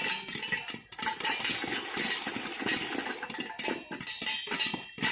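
Popcorn kernels popping in a covered stainless steel pot: a dense, irregular run of sharp pops and clicks.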